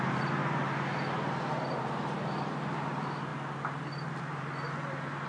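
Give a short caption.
A steady low mechanical hum that slowly fades.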